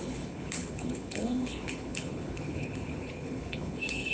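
Small scissors snipping open a plastic packet of foam clay: a few sharp snips and clicks.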